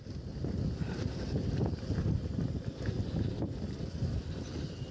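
Wind buffeting the microphone: a loud, gusty low rumble that swells and dips unevenly.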